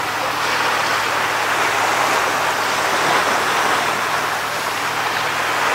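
Steady rush of water and wind around a boat under way, with a faint low hum beneath it.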